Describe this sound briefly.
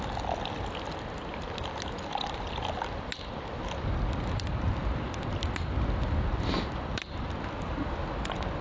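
Wooden spoon stirring and scraping thick chili in a cast-iron Dutch oven over a crackling wood campfire: a steady hiss with scattered sharp clicks and knocks.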